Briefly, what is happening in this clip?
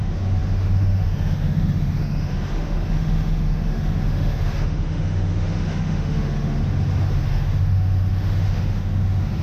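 Motor cruiser's engines droning steadily under way at cruising speed, mixed with rushing water along the hull and wind buffeting the microphone.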